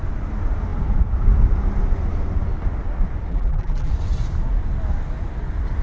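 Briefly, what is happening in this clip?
City street traffic: vehicles running and passing on the road.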